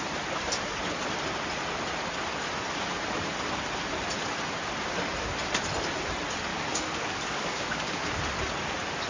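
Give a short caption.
Steady rain falling, with occasional sharper drop ticks.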